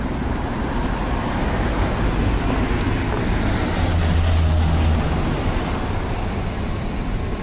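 Steady city street traffic noise, with a motor vehicle's engine hum growing louder as it passes close, loudest about four and a half seconds in, then fading.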